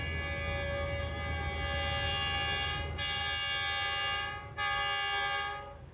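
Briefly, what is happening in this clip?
Pakistan Railways express passenger train passing at speed behind a GE U20 diesel-electric locomotive. First comes the engine's low rumble.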